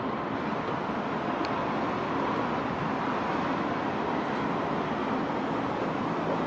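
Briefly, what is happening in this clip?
Sikorsky UH-60M Black Hawk helicopter flying at a distance: a steady, even rumble of rotor and turbine noise.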